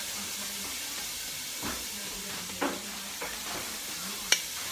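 Garlic sizzling steadily in oil in a pan, with a metal spoon clinking against a stainless steel bowl a few times; the sharpest, ringing clink comes about four and a half seconds in.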